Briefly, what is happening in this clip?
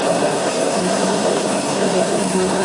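Bench grinder running with a wire brush wheel, scrubbing rust off a round sheet-metal fan part pressed against it: a steady motor hum with a scratchy rasp.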